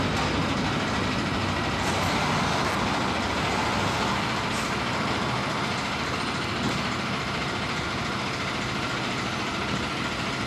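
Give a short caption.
PAZ 320414-14 city bus running, heard from inside the cabin.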